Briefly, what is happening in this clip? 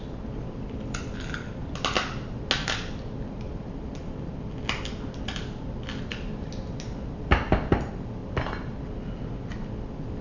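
Steamed king crab shell cracking and snapping as pieces are broken open and picked apart by hand, with clicks of a fork against shell and plates. There are a few sharp cracks.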